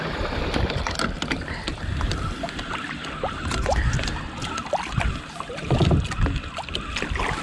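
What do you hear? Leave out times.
Sea water lapping and sloshing against a plastic sit-on-top kayak's hull, with small knocks and ticks and wind on the microphone.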